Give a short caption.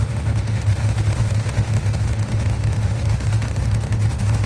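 Drag racing cars' engines running loud and steady at the starting line amid burnout smoke.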